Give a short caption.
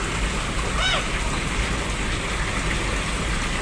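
Water from a small artificial rock waterfall pouring steadily into a pond.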